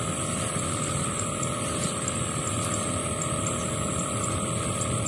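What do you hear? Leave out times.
A steady mechanical hum like a motor running.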